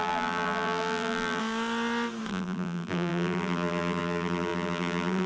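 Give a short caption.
Several trials cars' engines, one run after another, held at high steady revs with the rear wheels spinning as the cars lose grip climbing the hill.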